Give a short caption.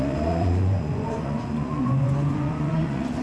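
Caio Millenium BRT trolleybus standing with a steady electrical and mechanical hum.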